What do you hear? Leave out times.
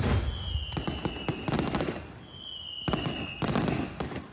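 Daylight fireworks display: aerial shells bursting in rapid, rolling volleys of loud bangs and crackling.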